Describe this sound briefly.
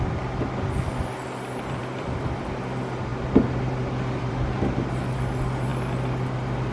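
Gas hood strut being pumped with its rod end pressed against wooden deck boards, priming it before installation.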